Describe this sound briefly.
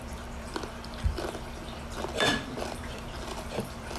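A person eating with the hands.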